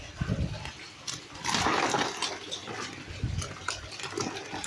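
Fish thrashing and splashing in a net and a metal basin of water, with irregular thumps and one louder splash about two seconds in.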